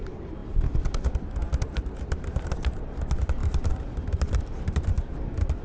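Keys tapped on a laptop keyboard: quick, irregular clicks starting about half a second in, over a low rumble.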